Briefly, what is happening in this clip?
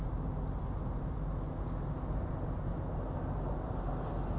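Heavy truck's diesel engine idling steadily, an even low hum, with a couple of faint clicks.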